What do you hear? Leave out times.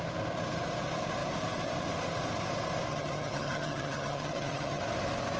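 Engine of a crawler-tracked paddy machine running steadily as it works through a flooded rice field.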